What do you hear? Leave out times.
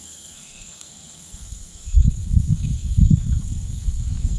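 Insects buzzing in a steady high-pitched chorus with a faint pulsing above it, over a few small clicks.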